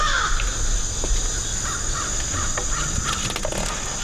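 Crows cawing: a run of harsh calls, loudest at the start and fainter and sparser after, over a steady high insect drone. A couple of sharp clicks about three and a half seconds in.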